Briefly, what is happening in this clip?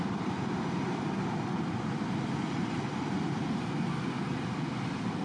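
Steady, even background noise with nothing standing out and no change in level.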